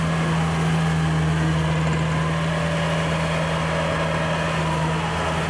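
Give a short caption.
Combine harvester's engine running steadily with a strong even hum.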